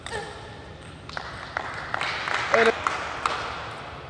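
Table tennis rally: the plastic ball is struck back and forth, giving a series of sharp clicks off rackets and table, with short squeaks in between.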